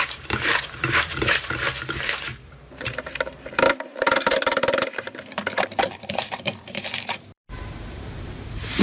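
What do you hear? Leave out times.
Hands kneading, squeezing and pressing fluffy cloud slime: a quick run of short squishes and crackles, one after another.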